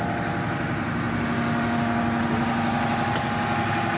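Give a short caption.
Backhoe's diesel engine running steadily, with a higher whine that rises and falls in pitch now and then.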